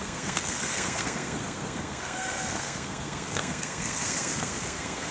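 Wind buffeting the microphone over a steady wash of choppy water, with a faint short whistle-like tone about two seconds in.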